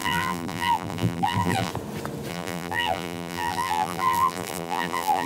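Dog whining: a string of about ten short, faint, high-pitched whimpers, each rising and falling in pitch.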